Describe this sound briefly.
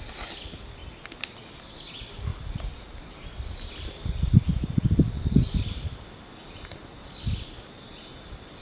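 Steady high-pitched drone of tropical forest insects.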